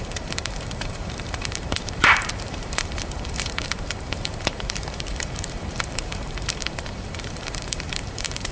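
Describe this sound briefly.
Wood campfire crackling and popping in irregular snaps, with one loud pop a little before the midpoint.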